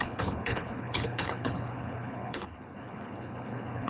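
Typing on a computer keyboard: a quick run of about eight keystrokes over a second and a half, then a single louder keystroke about two and a half seconds in, the Enter key that runs the command.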